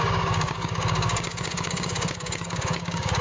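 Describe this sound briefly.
1934 Villiers WX11 2.5 hp two-stroke stationary engine running steadily on petroil.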